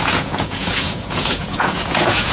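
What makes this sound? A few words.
handling noise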